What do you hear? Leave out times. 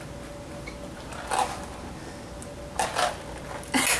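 Several short knocks and clatters of plastic iced-coffee cups being picked up and handled on a wooden table.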